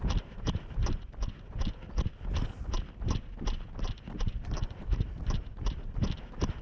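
A runner's footsteps striking the ground at a steady running pace, about three steps a second.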